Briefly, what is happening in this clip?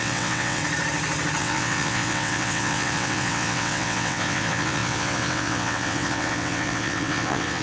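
Band sawmill running steadily while sawing a rosewood log.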